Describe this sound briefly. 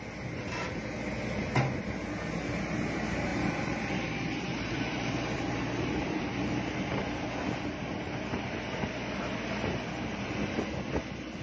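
Komatsu PC70-8 excavator travelling on its steel tracks.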